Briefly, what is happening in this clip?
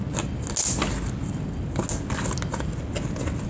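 Purple butter slime being stretched, folded and pressed by hand.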